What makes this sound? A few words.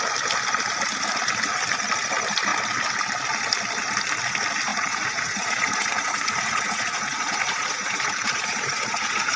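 pouring water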